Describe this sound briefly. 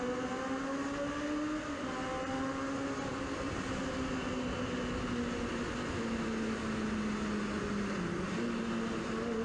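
Kawasaki Balius II's 250cc inline-four engine revving high under way inside a road tunnel, a wail likened to an F1 car.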